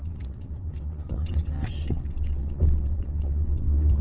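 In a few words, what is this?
car engine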